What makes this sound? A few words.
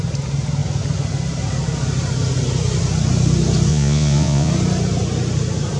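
motor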